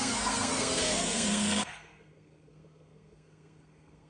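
A loud, steady rushing hiss over a low hum cuts off abruptly about two seconds in. Quiet room tone with a faint steady hum follows.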